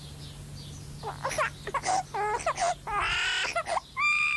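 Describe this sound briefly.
Pet myna mimicking a human baby's cry.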